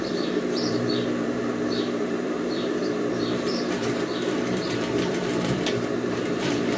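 Domestic sewing machine running steadily as it stitches a seam in fabric, with two brief clicks about three and a half and five and a half seconds in.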